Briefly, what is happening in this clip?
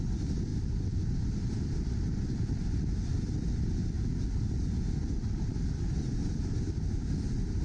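Steady low rumble of a moving car: road and wind noise, with no distinct events.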